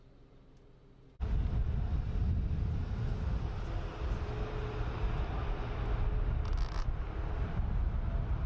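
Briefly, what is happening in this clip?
Roadside street noise.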